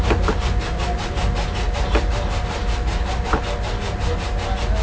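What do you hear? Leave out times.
Steady room noise: a low hum with a faint steady tone above it, and a few faint clicks and rubbing sounds scattered through it.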